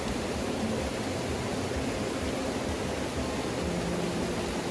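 Flowing river water rushing steadily, an even hiss with no breaks.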